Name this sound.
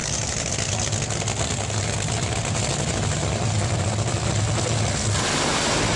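race car engine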